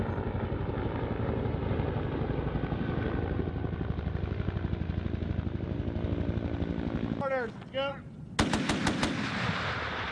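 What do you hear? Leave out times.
Sustained automatic gunfire in rapid bursts.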